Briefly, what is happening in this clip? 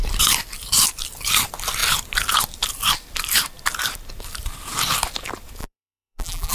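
Crunchy toast being bitten and chewed close to a microphone, ASMR-style, with dense irregular crackles.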